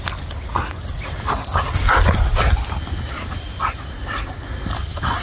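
A Vizsla dog making short, irregular vocal sounds while pulling on a tug toy in play, the loudest about two seconds in.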